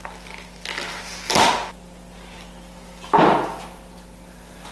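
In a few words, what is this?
paper wrapping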